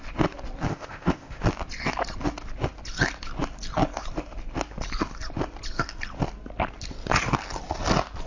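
Close-miked soft green jelly making a dense run of quick wet, sticky clicks and squelches as it is handled and eaten.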